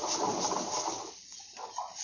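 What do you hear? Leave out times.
Dal sizzling as it fries in a hot wok, with a steel ladle stirring and scraping against the pan.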